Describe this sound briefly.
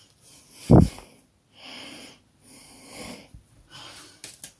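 Handling of paper craft cards: soft rustles and small clicks of card stock being picked up and moved.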